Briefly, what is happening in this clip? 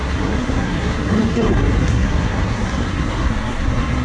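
Heavy truck diesel engine running steadily at low revs, with reversing alarms beeping.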